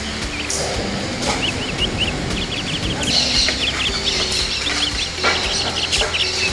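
Birds chirping in quick runs of short, high calls, over a steady low rumble, with a few sharp knocks.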